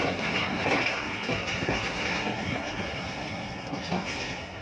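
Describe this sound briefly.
Passenger train coaches rolling slowly over yard tracks and points. The wheels clack irregularly over the rail joints above a steady rumble, and a high wheel squeal is held underneath.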